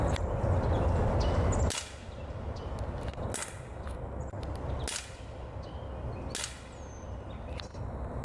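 CO2-powered BB pistol firing copper BBs: six sharp shots, one every second and a half or so.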